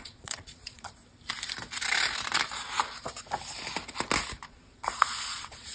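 A glossy magazine page is turned with a soft paper rustle and a few light clicks, then a hand rubs across the open spread to smooth it flat, a steady soft brushing hiss.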